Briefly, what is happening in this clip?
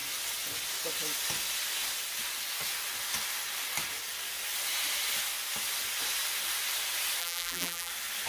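Japchae glass noodles and pork sizzling in a nonstick wok as a wooden spoon stirs them, a steady hiss with occasional knocks and scrapes of the spoon against the pan.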